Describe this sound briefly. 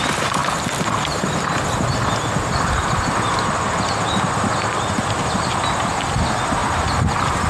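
Hoofbeats of a Thoroughbred horse cantering on grass.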